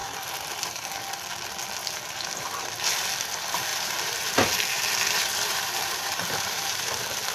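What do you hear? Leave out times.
Oil sizzling steadily around a besan-batter okra roll shallow-frying in a kadai.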